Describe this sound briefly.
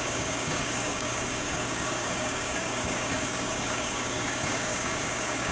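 A propane torch burning with a steady hiss, a chunk of ice held in its flame. A steady low hum runs underneath.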